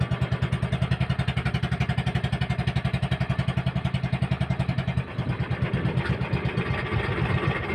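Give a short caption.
Outrigger boat's engine running steadily under way.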